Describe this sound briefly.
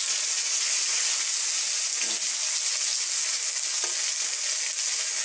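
Ginger, dried red chillies, bay leaves and panch phoron sizzling in hot oil in a kadai while being stirred with a spatula: a steady, even high hiss.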